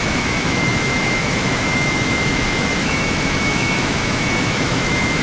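Steady rainforest ambience: insects trilling at two constant high pitches over an even rushing hiss.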